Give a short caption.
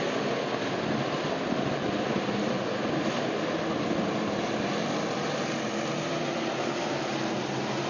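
A pack of dirt-track stock cars racing together at speed, their engines blending into one loud, steady drone.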